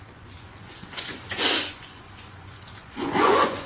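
A brief scratchy rustle a little before halfway, from items being handled in an open fabric suitcase.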